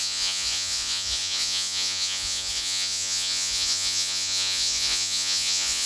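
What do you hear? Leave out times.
Chicken thighs frying in oil in a skillet: a steady sizzle with many fine crackles and pops.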